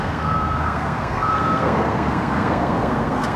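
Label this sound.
reversing alarm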